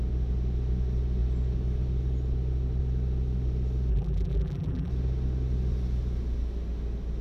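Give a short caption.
Car engine and tyre noise heard from inside the cabin while driving.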